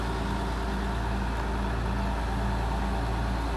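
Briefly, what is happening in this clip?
Nissan Civilian minibus's TD42 4.2-litre inline-six diesel idling steadily, with an even low pulsing hum.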